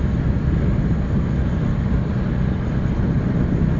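Toyota Lite Ace van driving on a dirt road: a steady low rumble of engine and tyres.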